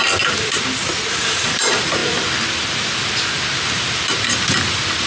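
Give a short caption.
Irregular metallic clinks and knocks of hand tools on a reaper-binder's metal parts while a bracket is bolted back on, over a steady background hiss.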